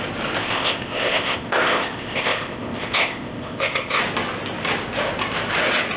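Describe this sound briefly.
Latex 160 modelling balloons being twisted and pressed together by hand.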